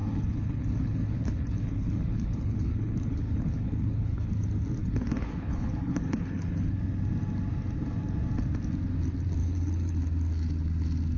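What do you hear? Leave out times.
Vehicle driving off-road on a rough dirt track: a steady low rumble of engine and tyres, with a few light knocks along the way.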